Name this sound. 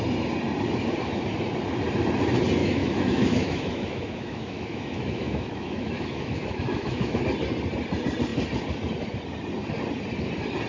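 train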